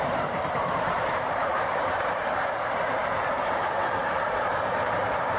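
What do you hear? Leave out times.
Electric-hauled container freight train passing close by.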